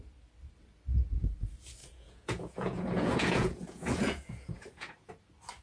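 Handling sounds on a workbench: a few dull knocks, then a louder rustling scrape lasting over a second about two and a half seconds in, then light clicks and taps near the end as a clear plastic tub of lead cores is handled.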